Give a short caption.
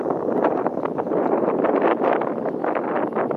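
Wind buffeting the microphone.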